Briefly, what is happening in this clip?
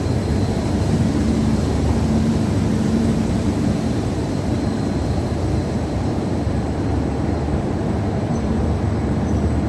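Abendschön lye applicator and cutting machine running on a bakery line: motors and a stainless mesh conveyor belt give a steady, even running noise with a low hum and a thin high whine.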